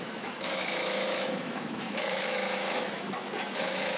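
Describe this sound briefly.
Duke industrial sewing machine with a belt-puller feed running, stitching heavy fibreglass filter-bag fabric.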